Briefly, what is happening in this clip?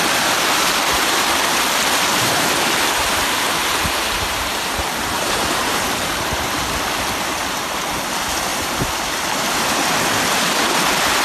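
Small ocean waves breaking and washing in over shallow sand.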